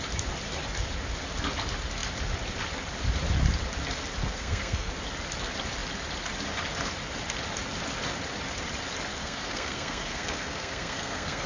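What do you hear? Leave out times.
Steady rain falling on a wet concrete driveway and shrubs.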